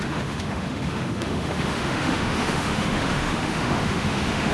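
Steady rushing noise of sea water and wind.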